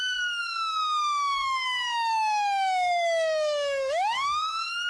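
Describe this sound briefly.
Fire truck siren wailing on its own, with no engine or traffic heard.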